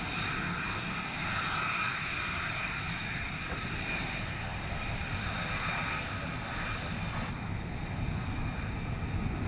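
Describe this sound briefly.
F-35B fighter jets taxiing, their jet engines running with a steady high whine over a rumble.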